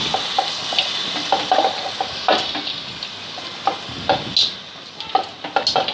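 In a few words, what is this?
frying pot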